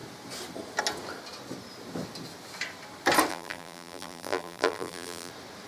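A series of irregular metal clicks and knocks as a swingarm side plate is handled and worked into place over the pivot bush, with one louder knock about halfway through.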